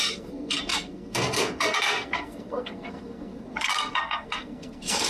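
Restaurant kitchen line clatter: plates, steel pans and utensils clinking and knocking. Several short, louder bursts of clatter come through it.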